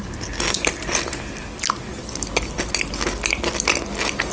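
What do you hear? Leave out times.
Close-miked eating: bites into a crisp pastry and chewing, with many short crunchy crackles throughout.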